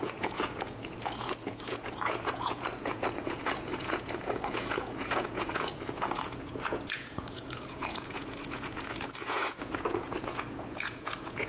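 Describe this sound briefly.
Close-miked chewing and biting of a bone-in chicken wing: a steady run of wet smacks and small crunches.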